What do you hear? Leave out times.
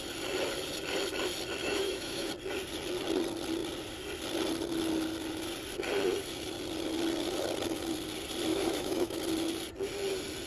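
Turning tool cutting inside a spinning walnut vase on a wood lathe.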